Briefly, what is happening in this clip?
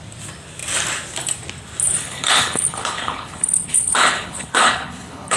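Baby walker rolling on a hard floor: its small plastic wheels and metal frame clatter, with many sharp clicks and knocks as it moves and bumps.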